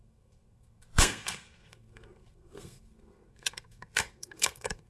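A single .22 LR rifle shot about a second in, a short sharp crack with a brief echo. Near the end comes a quick run of sharp metallic clicks, the bolt being worked to eject the case and chamber the next round.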